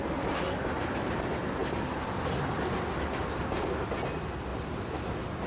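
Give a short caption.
Freight cars of a slow train rolling past: covered hoppers and a tank car, their steel wheels rumbling on the rails with spells of high-pitched wheel squeal.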